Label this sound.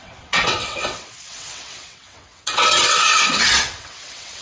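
rake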